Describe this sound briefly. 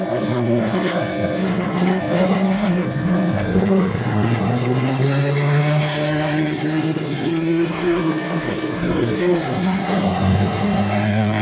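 Formula 3 race car engines running at low revs as the cars roll along the pit lane.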